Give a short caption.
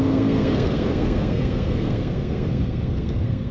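KTM off-road motorcycle engine revving up and easing off as the rider accelerates and shifts through the gears, heard from the rider's seat.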